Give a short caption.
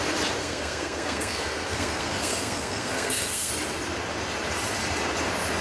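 Freight cars rolling past close by: a steady rumble and clatter of steel wheels on the rails.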